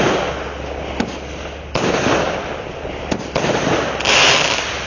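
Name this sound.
firework cake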